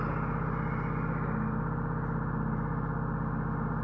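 Cabin sound of a Trolza-5275.03 Optima trolleybus in motion: a steady electric hum made of several low tones held at one pitch, over continuous running and road noise.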